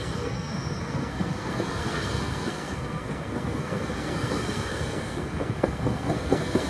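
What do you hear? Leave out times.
GO Transit bilevel passenger coaches rolling past on steel wheels, with a steady rumble, scattered clacks from the rail joints and a faint high wheel squeal.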